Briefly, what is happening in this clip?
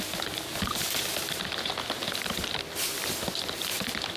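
Dense rustling and crackling in dry grass right beside the microphone, a steady run of small snaps and ticks.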